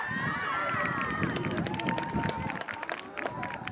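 High-pitched voices shouting and calling over one another at a rugby match, with one long held shout about two seconds in. A scattered run of sharp taps or claps joins in during the second half.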